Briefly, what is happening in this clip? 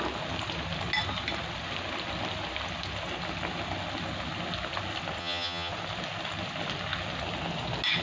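Tilapia fillets in beaten egg frying in oil over low heat: a steady sizzle with an occasional pop.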